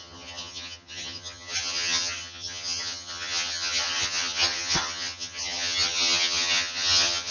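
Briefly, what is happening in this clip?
Thin clear plastic bag crinkling and rustling as hands open it and pull out a coiled microphone cable.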